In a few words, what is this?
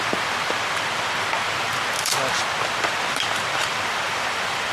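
wood chopping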